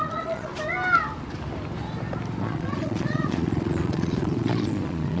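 Voices of people close by, then a low, even rumble like an engine running, which grows louder from about two and a half seconds in.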